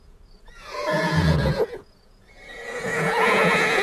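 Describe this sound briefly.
A horse neighing again and again.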